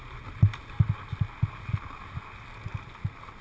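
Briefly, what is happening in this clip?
Snowboard binding straps being handled and buckled: scattered knocks and clicks over a low steady rustle.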